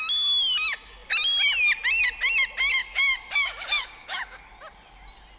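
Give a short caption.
Birds calling at dawn. A small songbird gives quick groups of short, high chirps.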